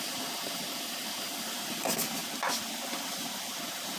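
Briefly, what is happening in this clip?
Slotted steel spoon scraping and clinking against a steel pan while stirring thick, simmering raw mango murabba, with a soft sizzle of the cooking pulp underneath.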